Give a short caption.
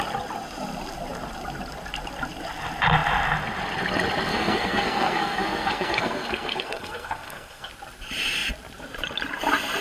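Underwater sound heard through a camera housing.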